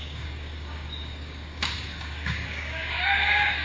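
A volleyball struck sharply by hand about one and a half seconds in, then touched again about half a second later, followed by a short burst of players' voices calling out in a large echoing gym.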